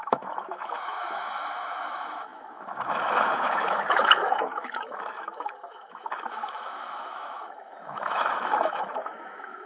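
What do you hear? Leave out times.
Scuba diver breathing underwater through a regulator.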